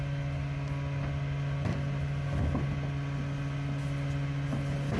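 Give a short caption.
Mack garbage truck's diesel engine idling steadily behind a McNeilus rear-loader body.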